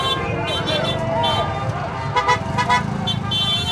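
Street crowd shouting and cheering over the low rumble of a truck engine, with short vehicle horn toots sounding again and again, including a quick run of toots past the middle.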